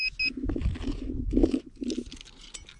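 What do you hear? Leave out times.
Handheld metal-detecting pinpointer beeping short, high beeps: a few spaced beeps.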